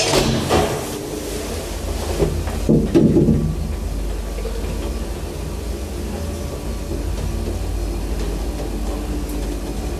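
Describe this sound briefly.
Old Graham Brothers traction elevator car on a ride: a few clunks as it sets off.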